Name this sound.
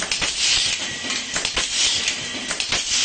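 rivet tool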